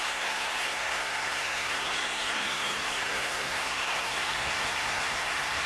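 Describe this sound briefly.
Large concert audience applauding and cheering, a steady wash of clapping.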